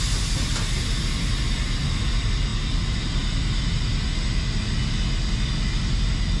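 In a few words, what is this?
air suspension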